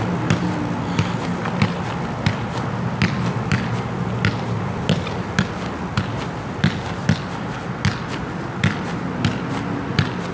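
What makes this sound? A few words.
soccer ball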